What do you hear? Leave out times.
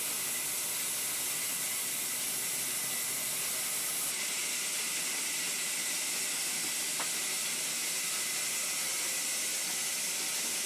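Vertical band saw resawing a sal wood log: a loud, steady, high hiss of the running blade cutting through the timber, shifting slightly in tone a few times.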